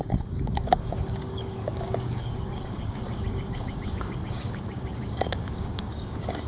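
Dog chewing and gnawing a cedar stick: wood crunching and splintering in scattered small clicks, with a sharp crack about half a second in and another later on.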